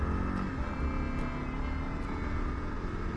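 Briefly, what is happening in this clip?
Single-cylinder engine of a 2022 Kawasaki KLR 650 running steadily while the motorcycle cruises at road speed, with wind rush on the microphone.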